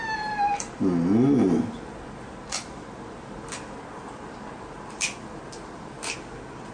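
A cat gives one meow that falls in pitch, then a short low wavering vocal sound follows. After that a pet nail clipper snips the cat's claws in about four sharp clicks, spaced a second or so apart.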